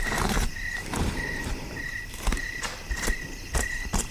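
Crickets chirping steadily, a short high chirp repeating two to three times a second, with a few sharp clicks scattered through it.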